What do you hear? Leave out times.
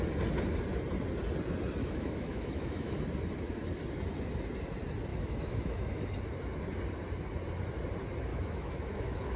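R62A subway train running on an elevated steel track, its wheels clattering over the rail joints.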